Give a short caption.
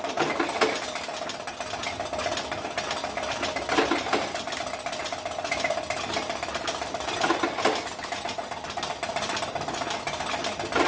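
Homemade automatic cigarette-making machine with a revolver-cylinder mechanism running while it makes filter cigarettes from moist kretek tobacco. A steady hum runs under fast mechanical clatter.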